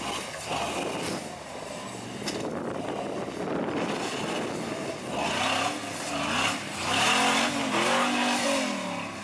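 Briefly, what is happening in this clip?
Rock buggy engine revving under load as it crawls and climbs.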